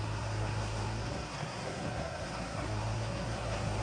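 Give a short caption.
Diesel engines of a JCB 3DX backhoe loader working its digging arm and a Mahindra tractor idling beside it: a steady low engine drone that swells and eases slightly as the backhoe works.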